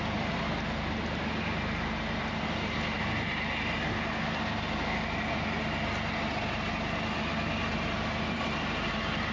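LNER A4 Pacific steam locomotive Sir Nigel Gresley standing, with a steady hiss of escaping steam over a low, even hum.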